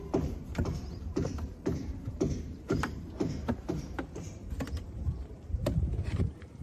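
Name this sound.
spade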